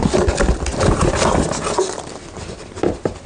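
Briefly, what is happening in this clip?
Unboxing handling sounds: a knife slitting packing tape on a cardboard box, cardboard flaps scraping and tearing, and foam packing peanuts rustling and tumbling onto a wooden tabletop, with many small taps and scrapes.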